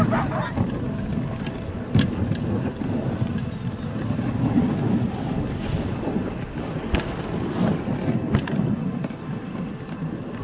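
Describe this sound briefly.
A pack of sled huskies howling, yelping and barking all together in an excited din, typical of dogs straining to start a sled run.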